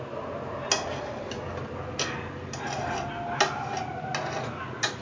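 A spoon stirring a watery chicken-and-rice mixture in a metal pot, knocking sharply against the pot about five times.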